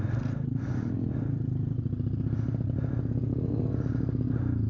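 A pit bike's single-cylinder engine idling steadily.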